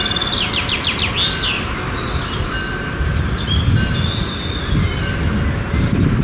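Songbird singing a fast trill of repeated downward-sweeping notes, with scattered short chirps over low outdoor background rumble. The last of a train whistle dies away right at the start.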